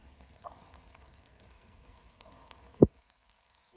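Light rain pattering on forest leaves, with scattered drops ticking. About three seconds in comes a single loud thump, and then the sound cuts out to dead silence.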